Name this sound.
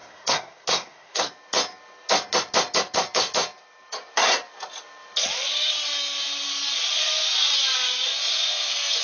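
angle grinder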